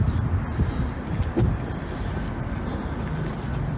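Steady outdoor background noise with scattered light clicks and a sharper knock about one and a half seconds in.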